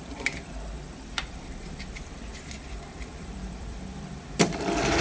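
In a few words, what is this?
electric fan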